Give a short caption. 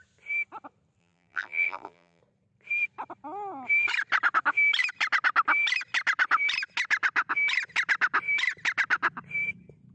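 Grey francolin calling.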